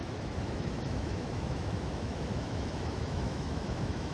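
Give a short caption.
The last notes of a guitar tune fade out.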